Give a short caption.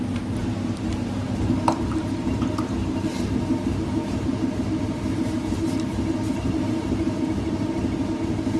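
Electric potter's wheel running with a steady hum while wet clay is worked on it by hand.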